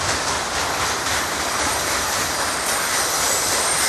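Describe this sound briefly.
Autorack freight cars of a passing train rolling by steadily.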